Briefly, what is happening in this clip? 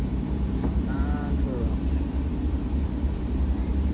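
Underfloor diesel engine of a British Rail Class 144 Pacer railbus, heard as a steady low rumble inside the carriage.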